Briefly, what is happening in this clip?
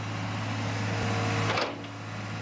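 John Deere 250 skid steer loader's diesel engine running steadily with a strong low hum as the machine drives and begins lifting its bucket, its level building gradually.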